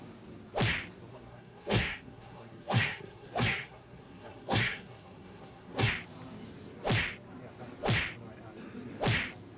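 Open-handed slaps to the face, nine sharp cracks about a second apart.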